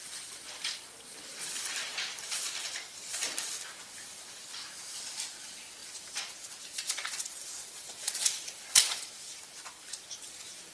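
Intermittent rustling and handling noises at a desk, like papers being shuffled and moved, with a sharp click about nine seconds in, the loudest sound.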